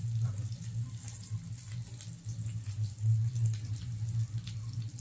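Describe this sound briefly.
Pork belly and eggplants sizzling in a grill pan on a gas stove: a steady hiss with scattered crackles and pops of spattering fat.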